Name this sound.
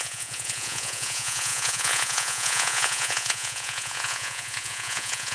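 frying greens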